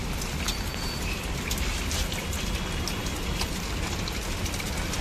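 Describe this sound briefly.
Steady rain falling, a constant hiss with scattered sharp drips.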